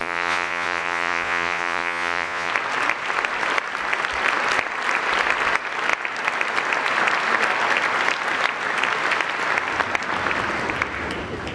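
Audience applause, a dense sustained clapping from a full hall, as a brass band's final chord dies away in the first half-second; the clapping eases off a little near the end.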